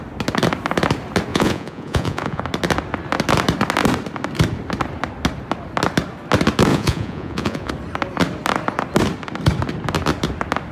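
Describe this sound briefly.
Fireworks show in a dense barrage.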